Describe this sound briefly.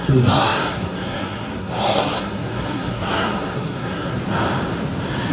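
A man breathing heavily and faintly, in slow, uneven breaths, as he sits spent on the floor.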